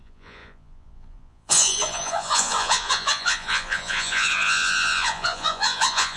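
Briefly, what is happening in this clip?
A person laughing in repeated short bursts, over scattered clicks and knocks.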